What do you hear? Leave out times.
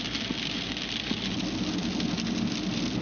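Rain falling steadily, a hiss over a low rumble.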